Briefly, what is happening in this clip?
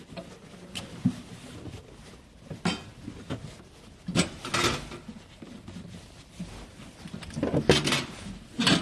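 Irregular small clicks, taps and knocks of hands handling and fitting a small oil pump and its wiring on a metal frame.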